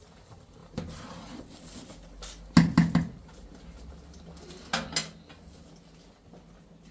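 Metal ladle clanking against a metal cooking pot: a quick run of sharp clinks about two and a half seconds in, and two more about four and a half seconds in.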